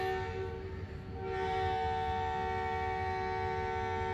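Train horn sounding a long, steady chord of several tones. It fades briefly about a second in, then sounds again and holds, over a low rumble.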